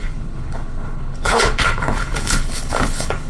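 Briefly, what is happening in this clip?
Trading-card boxes and packs being opened and handled: cardboard and wrapper tearing and rustling in a few short stretches, with many scattered sharp clicks and knocks as boxes are set down and tossed aside, over a steady low hum.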